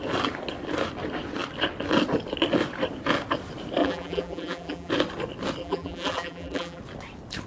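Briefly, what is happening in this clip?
Close-miked crunching and chewing of a spicy papaya salad with crispy toppings: crisp, crackly bites coming thick and fast.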